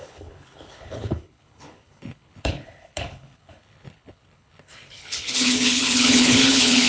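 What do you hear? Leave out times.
A few light knocks.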